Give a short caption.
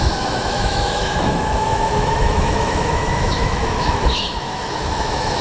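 Electric go-kart heard from onboard: the drive motor's whine rises and falls with speed over wind and tyre noise.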